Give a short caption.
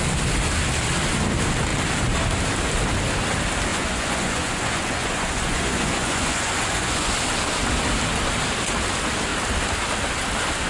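Heavy rain falling steadily on a wet street, an even hiss.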